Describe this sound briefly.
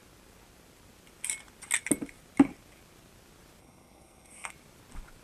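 Light clicks and rustles of a replacement hot-air-gun heating element, a coil on a ceramic base with wires attached, being turned over in the hand.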